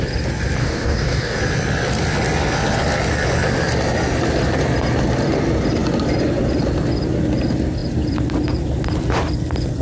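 G scale model train rolling past: a rolling rumble of its wheels that swells and fades, with sharp clicks as the wheels cross rail joints near the end.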